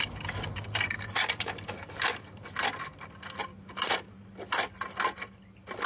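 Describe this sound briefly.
Plastic toy garbage truck parts and toy bins clicking, clacking and rattling as they are handled: many sharp clicks in irregular runs, with a few longer rattling stretches.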